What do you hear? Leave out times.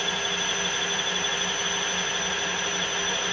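Metal lathe running while a parting tool cuts into the piston stock, with a steady motor hum.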